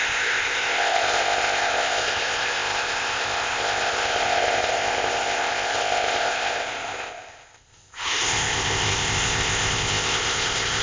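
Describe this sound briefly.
Cordless reciprocating saw cutting through a tree stump and roots, running in long steady bursts.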